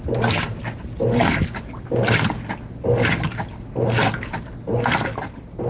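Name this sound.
washing machine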